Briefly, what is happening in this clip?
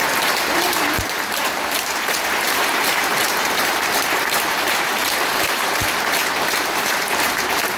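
Audience applauding steadily, a dense clatter of many hands clapping.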